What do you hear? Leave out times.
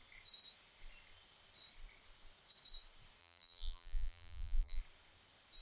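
A bird chirping over and over.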